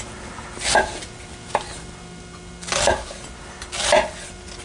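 Chef's knife cutting an onion on a wooden cutting board: three chops, each a short crunch through the onion ending in a sharp knock on the board, with a lighter tap between the first two.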